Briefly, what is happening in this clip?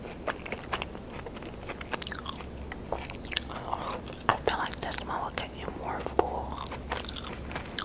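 Close-miked eating: biting into and chewing a cheeseburger and fries.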